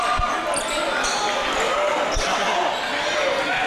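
Two bounces of a basketball on a hardwood court, about two seconds apart, over the steady murmur of the crowd in the gym.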